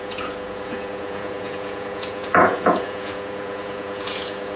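Flaky baked pastry crunching as a bite is taken, a short crisp burst near the end. About halfway there are two quick sharp sounds, falling in pitch, over a steady background hum.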